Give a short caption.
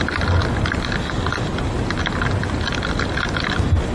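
Scattered crisp clicks and crunches of packed snow against the camera and the buried snowmobile, over a faint, uneven low rumble, with no engine note heard.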